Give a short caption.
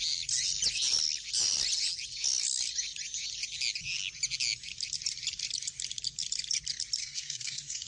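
Dense, continuous high twittering and chirping of many small birds.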